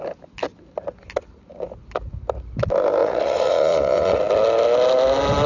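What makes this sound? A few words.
electric skateboard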